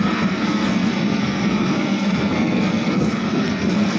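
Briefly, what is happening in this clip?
Water-powered funicular railway carriage running down its track: a steady rumble of wheels on rails, with occasional clicks.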